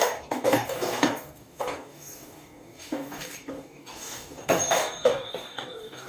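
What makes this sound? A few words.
clatter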